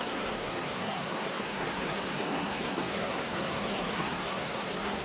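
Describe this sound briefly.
Fast mountain river rushing over rocks, a loud steady roar of water.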